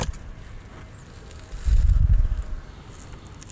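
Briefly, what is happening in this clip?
Rustling in dry leaves, grass and stones, in several short bursts.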